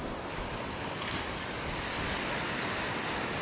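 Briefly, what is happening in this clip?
Surf washing over a shallow rocky reef, with wind on the microphone.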